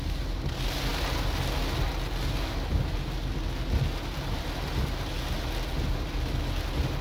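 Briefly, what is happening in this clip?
Heavy rain pattering on a Suzuki Swift's roof and windshield, heard inside the cabin over the steady low rumble of the car driving on the wet road.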